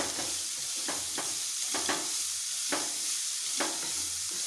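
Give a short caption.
Diced carrot, onion and garlic sizzling in ghee in a frying pan, stirred with a wooden spatula.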